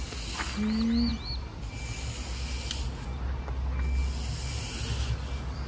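Outdoor ambience: a steady low rumble with a high hiss that swells and fades. About half a second in there is a brief pitched tone and a quick run of three high chirps.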